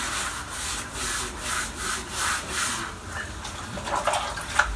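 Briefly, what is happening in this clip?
Grout being rubbed into a tile mosaic by a gloved hand.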